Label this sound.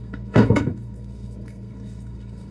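clunk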